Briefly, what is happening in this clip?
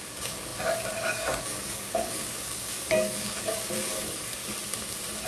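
Chopped shallots and spice paste frying in oil in a stone-coated pot with a steady sizzle.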